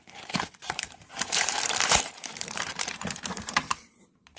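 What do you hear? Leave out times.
Hands opening a small cardboard Lego box, with irregular tearing and scraping of the cardboard.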